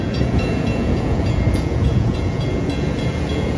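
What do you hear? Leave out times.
Amtrak Amfleet passenger cars rolling slowly past: a steady rumble of wheels on rail, with light clicking as the wheels cross the rail joints.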